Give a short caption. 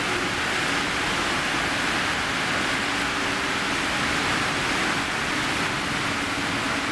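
Section rolling mill for angle steel running: a steady, loud industrial din from the roll stands and their drives, with hissing cooling water and steam as the hot steel bar passes through the rolls.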